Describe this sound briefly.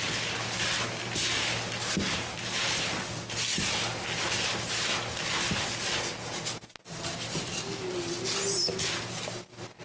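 Plastic-gloved hand rubbing and tossing dry wheat flour with chopped fenugreek leaves in a plastic bowl: repeated soft rustling and scraping strokes, with a few light knocks against the bowl.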